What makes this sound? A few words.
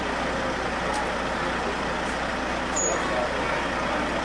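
train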